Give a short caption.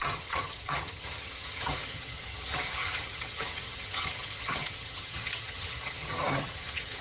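Scrambled eggs sizzling in a small frying pan on an electric coil burner while a plastic slotted spatula chops, scrapes and turns them.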